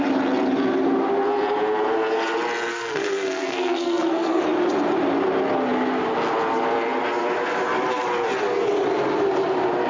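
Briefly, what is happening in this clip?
Late model stock cars racing on a short oval track: several V8 engines running hard together, their pitch rising and falling through the laps.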